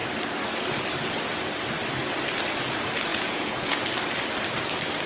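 Steady rain falling, with scattered sharper ticks of drops.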